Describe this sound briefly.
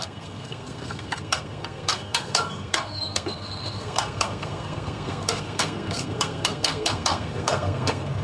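A metal spatula clacking and scraping against a large flat tawa as noodles are served onto plates.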